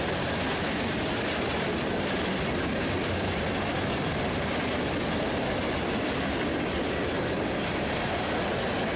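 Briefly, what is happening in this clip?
Freight train's covered hopper cars rolling past close by: a steady, loud rumble of steel wheels on the rails.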